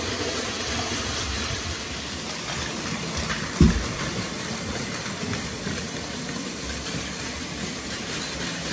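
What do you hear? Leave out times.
Battery-powered Plarail Advance toy trains running on plastic track: a steady whir of their small electric motors and the rattle of wheels over the rails, with a faint motor whine that comes and goes.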